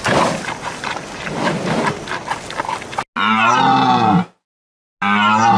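A large hoofed animal bellowing twice, each call a drawn-out, arching bellow of about a second with a short gap between. They come after a stretch of low crackling and rustling noise.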